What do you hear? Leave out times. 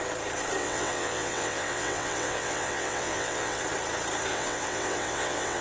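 Borewell drilling rig running, a loud steady engine and machine din that holds even throughout.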